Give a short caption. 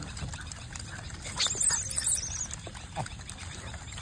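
Outdoor ambience with a low steady rumble and a few faint clicks.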